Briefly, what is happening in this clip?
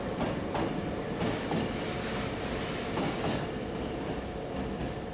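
Hankyu electric train accelerating.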